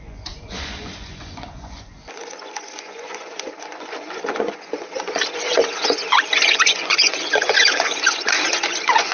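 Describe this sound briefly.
Metal fork mashing kiwi pieces in salt water in a glass Petri dish.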